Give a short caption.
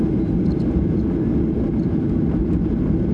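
Steady cabin noise inside a Boeing 737-800 taxiing, its two CFM56-7B turbofans running at taxi power.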